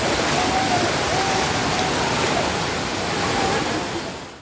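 Fast-flowing floodwater of a swollen river rushing as a dense, steady noise, with a few faint wavering high tones over it. It fades out and cuts to silence about four and a half seconds in.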